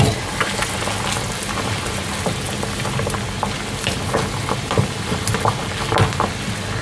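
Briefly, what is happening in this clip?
Water boiling hard in a stainless-steel saucepan, with the wooden cup boiling in it, over many scattered knocks and clinks of the pot, the cup and a plate, some of them ringing briefly.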